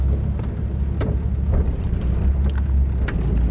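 1965 Ford Mustang convertible's engine running smoothly just after a cold-free quick start, a steady low rumble with a few faint clicks over it.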